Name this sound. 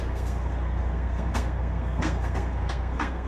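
truck engine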